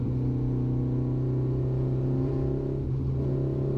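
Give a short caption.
Renault Clio 172's four-cylinder engine heard from inside the cabin, revving up and dropping back several times as the car accelerates, changes gear and lifts.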